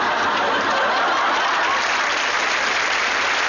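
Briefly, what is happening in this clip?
Audience applause, a loud steady clapping that swells in right away and holds throughout.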